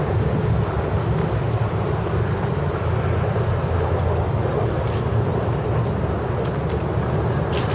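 Steady high-pitched insect chorus over a constant low rumble, with a faint click near the end.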